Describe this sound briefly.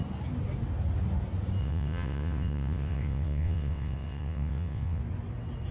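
City street traffic noise: a steady low rumble of passing road vehicles.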